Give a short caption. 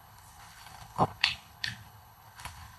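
Magnetic balls snapping together.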